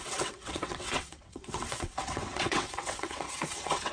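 Small gift box and its paper packaging being opened by hand: a run of clicks, taps and rustling, with two sharper snaps about a second and nearly three seconds in.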